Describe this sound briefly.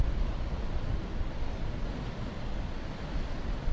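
Strong wind buffeting the microphone with a low rumble, over sea surf surging and washing around rocks.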